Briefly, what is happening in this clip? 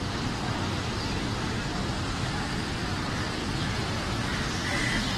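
Heavy rain falling in a steady, even hiss, with a low rumble underneath.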